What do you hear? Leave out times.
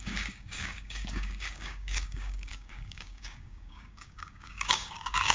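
Close-up crunching and chewing of paprika potato chips: irregular sharp crisp crunches with short pauses between bites.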